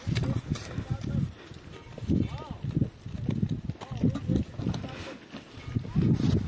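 People's voices talking, in speech the transcript did not catch.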